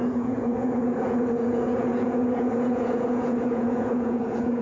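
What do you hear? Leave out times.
Tokyu 8590 series subway train running through a tunnel, heard from inside the car.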